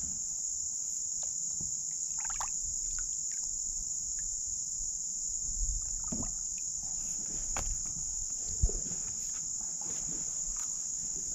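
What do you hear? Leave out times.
Steady, unbroken high-pitched drone of an insect chorus from the riverbank trees. A few soft knocks and splashes from kayak paddling come through now and then.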